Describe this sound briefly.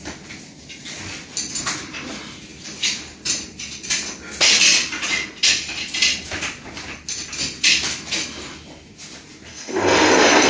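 Metal pop-up display frame being unfolded and stood up: its tubes and hinges rattle, click and clank, with plastic wrapping crinkling.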